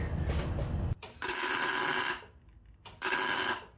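MIG welding arc tacking a steel tube: two short welding bursts, the first about a second long and the second shorter, each starting and stopping abruptly. The tacks come out with porosity.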